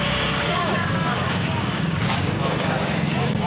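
Steady running of a nearby motorcycle engine under the chatter of people in a busy street crowd.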